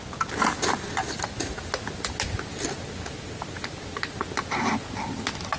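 Mostly near silence, with faint scattered clicks and small handling sounds from a beer can being shotgunned and chugged. A sharper click comes right at the start, as the can is opened at the mouth.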